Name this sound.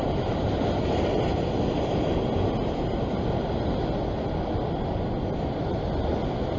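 wind and surf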